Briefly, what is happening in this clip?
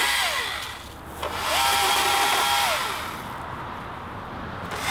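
Husqvarna T535i battery chainsaw with a 12-inch bar and Oregon Advance Cut chain, run in about four bursts as the trigger is squeezed and let off. Its electric motor and chain make a steady whine that drops in pitch as it coasts down after each burst.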